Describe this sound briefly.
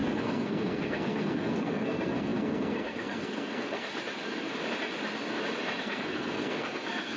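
Freight train coal cars rolling past close by: steel wheels on rail making a loud, steady rolling noise.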